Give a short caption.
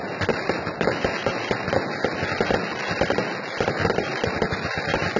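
Fireworks display.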